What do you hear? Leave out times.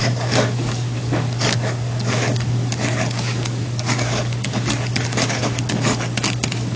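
Felt-tip marker writing on paper: a run of short, scratchy strokes as letters are drawn, over a steady low hum.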